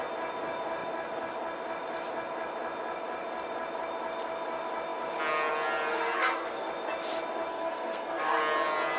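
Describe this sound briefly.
Horn of an approaching railroad snowplow train sounding a series of blasts: three longer ones, the third the longest and loudest.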